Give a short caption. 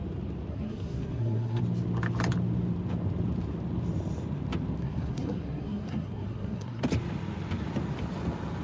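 A car heard from inside the cabin.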